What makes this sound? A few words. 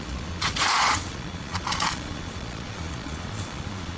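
hand handling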